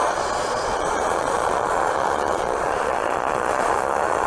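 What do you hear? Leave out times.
Gas soldering iron's burner flame burning with a steady rushing hiss as it reheats a soldered seam in a copper gutter, so the solder runs fully through the joint.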